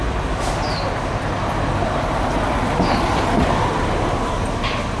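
Street ambience: a steady hum of traffic and city noise. Two sharp knocks come a little past halfway, and a few faint high chirps are heard.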